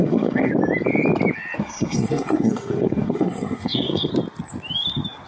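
Small birds chirping in short rising and falling calls, over an uneven low rumble that is heaviest in the first two seconds.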